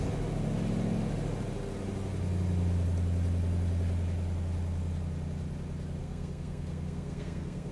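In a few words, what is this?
car engine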